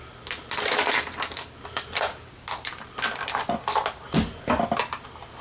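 Irregular light clicks, taps and rattles of makeup products and tools being picked up and handled, with a dense cluster about half a second in.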